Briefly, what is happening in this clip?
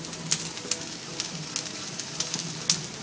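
A bird cooing softly in short low phrases, over the faint crackle of food on a hot grill that gives irregular sharp pops.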